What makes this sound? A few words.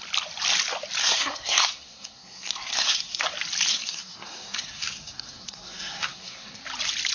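water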